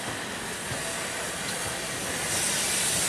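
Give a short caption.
GWR Hall-class 4-6-0 steam locomotive 'Hagley Hall' passing close with its train, getting louder as it nears.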